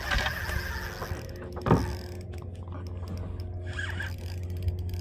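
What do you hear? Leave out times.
Spinning reel clicking and whirring as it is worked against a hooked fish.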